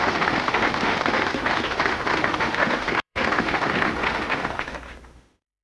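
Audience applauding, with a brief dropout in the sound a little over three seconds in, then fading out near the end.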